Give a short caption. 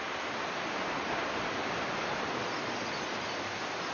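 Steady, even rushing of surf breaking on the beach.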